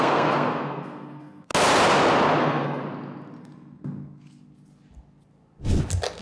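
Two gunshots about two seconds apart, fired through a car windshield into a clay block. Each shot is followed by a long echo dying away in a large hall. Near the end comes a quick run of knocks and clatter.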